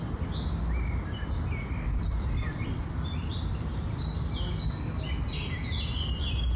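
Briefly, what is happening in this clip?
Several small birds chirping and singing in short, scattered calls over a steady low outdoor rumble.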